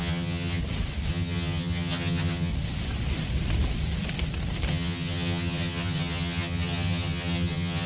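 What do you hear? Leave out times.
Heavy rain falling on a car's windshield and body, heard from inside the moving car over a steady low rumble of the car on the road.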